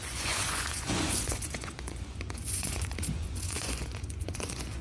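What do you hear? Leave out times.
Polished ruby cabochons clicking against one another as a hand scoops and sifts through a pile of them, with the paper underneath rustling.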